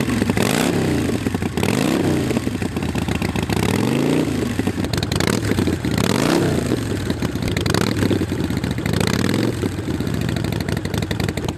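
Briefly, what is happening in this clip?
2007 Harley-Davidson Sportster's air-cooled V-twin running through Vance & Hines Short Shots Staggered exhaust pipes, revved over and over with the pitch sweeping up and falling back.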